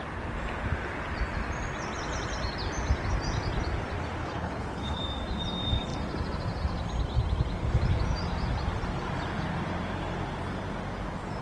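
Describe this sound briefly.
Small birds singing short, high trilling phrases on and off over a steady outdoor background noise.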